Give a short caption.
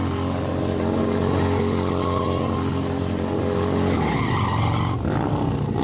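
Motorcycle doing a burnout.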